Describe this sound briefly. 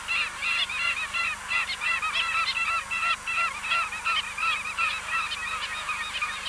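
King penguin colony calling.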